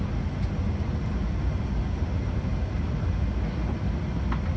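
Steady low rumble inside the cabin of an Airbus A380-800 rolling on the ground after landing: engine noise and wheel rumble coming through the airframe. A couple of faint clicks near the end.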